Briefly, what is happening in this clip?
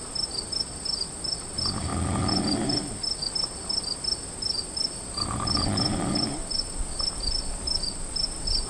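A man snoring.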